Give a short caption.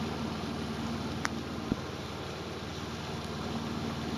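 Inboard engine of an Albin Vega 27 sailboat running steadily while motoring, a constant drone, with a few brief sharp clicks.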